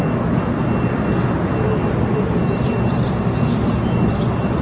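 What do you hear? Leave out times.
Pig frogs grunting in a low, continuous rumbling chorus.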